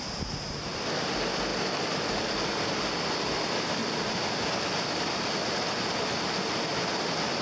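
A small waterfall on a mountain stream, water pouring steadily into a rocky pool. The rush gets louder about half a second in, then holds steady.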